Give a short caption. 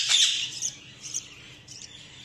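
A group of budgerigars chirping and squawking in bouts of rapid, high-pitched chatter.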